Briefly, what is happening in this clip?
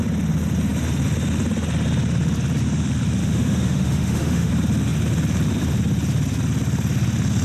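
Boeing KC-767 tanker's twin turbofan engines as it lands and rolls out on the runway: a loud, steady, deep rumble.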